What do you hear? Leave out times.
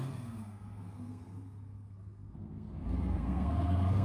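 Car engines revving.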